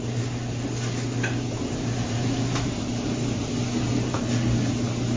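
Steady low machine hum with a few faint, light clicks.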